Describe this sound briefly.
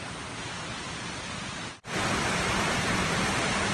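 Rushing stream water over rocks, in short takes that start and stop abruptly.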